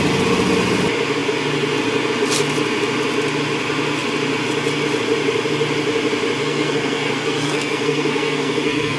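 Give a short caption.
Steady hum of running machinery in a chiller plant room, with several steady tones.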